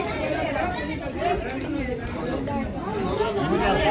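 Background chatter: several people's voices talking at once, none of them clearly in front.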